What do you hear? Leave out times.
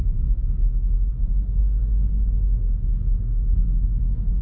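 Steady low rumble of a car driving slowly, its engine and tyres on the road.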